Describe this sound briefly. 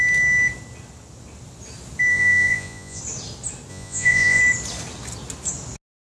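Piezo buzzer of an X-Link 900L car alarm sounding its parking-location alert.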